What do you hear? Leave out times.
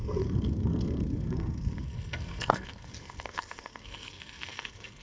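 Bicycle ridden over pavement: tyre rolling noise and wind rumbling on the phone microphone, swelling and easing, with scattered clicks and rattles from the bike.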